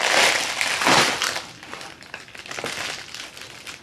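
A plastic bubble mailer being torn open by hand: crinkling as the plastic is pulled, a sudden loud tear about a second in, then lighter crinkling and rustling of the plastic.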